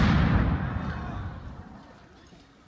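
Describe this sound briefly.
Black-powder guns firing.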